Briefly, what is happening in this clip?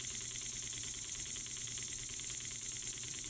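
Miniature model steam engine running fast: a steady hiss of exhaust with rapid, even strokes.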